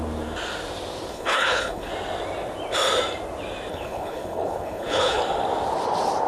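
A man breathing heavily, with three sharp, audible breaths about a second and a half apart, over a steady background hiss.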